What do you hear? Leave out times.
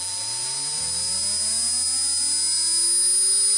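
HQD air-cooled CNC router spindle motor, driven by a variable-frequency inverter, spinning up toward 18,000 rpm.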